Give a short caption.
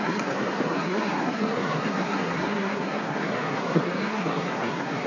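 Shallow stream flowing over stones, a steady, even rush of water with no change throughout.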